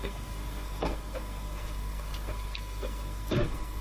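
A few quiet small clicks and taps of a screwdriver and screw against the plastic top of a Toshiba Satellite L650 laptop, as the keyboard's retaining screws are put back in. The loudest click comes about three and a half seconds in.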